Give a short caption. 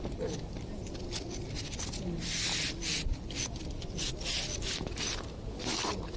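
Cats feeding from an open tin can: scattered clicks and scraping against the metal, with rustling in dry grass.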